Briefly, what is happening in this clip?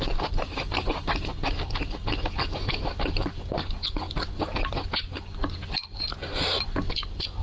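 Close-miked eating of pan-fried dumplings.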